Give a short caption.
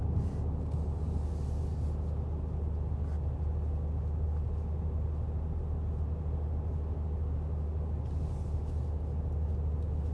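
Steady low rumble of engine and tyre noise inside a car's cabin while driving along a road, with a faint steady hum. A few brief hisses rise and fall in the latter half.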